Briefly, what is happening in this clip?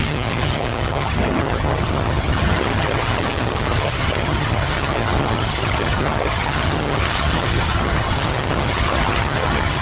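Wind buffeting the microphone over small waves washing onto a sandy shore, rising and falling in slow swells.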